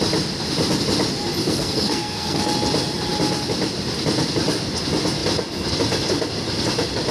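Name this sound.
freight train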